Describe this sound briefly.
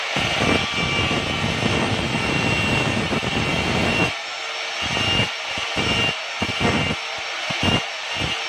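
Electric angle grinder cutting into rusted steel: a steady high whine, with a harsher grinding noise that comes and goes many times as the disc bites into the metal and eases off.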